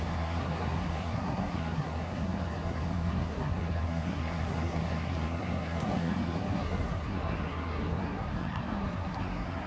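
Steady low engine rumble of road traffic and passing semi trucks, heard from inside a car, easing off a little near the end.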